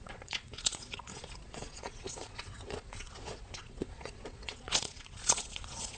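A person chewing and crunching kerupuk crackers with food, close to a clip-on microphone: a run of small crisp crunches, with louder crunches about five seconds in.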